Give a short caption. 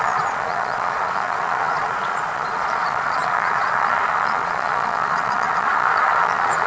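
Steady outdoor background noise, with faint, short high chirps of small birds scattered throughout.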